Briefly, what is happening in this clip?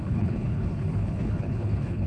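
Jet airliner cabin noise on approach to landing: a steady, loud rumble of engines and rushing air, deepest in the low end, with no change throughout.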